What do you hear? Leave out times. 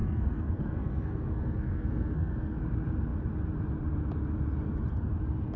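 Road noise from inside a moving car's cabin: a steady rumble of tyres and engine with a constant low hum.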